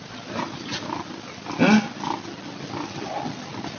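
Young kitten giving one short meow a little before halfway through, while it reaches hungrily for a feeding bottle, with faint small handling sounds around it.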